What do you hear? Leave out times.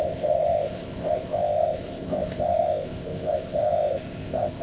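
Spotted dove cooing.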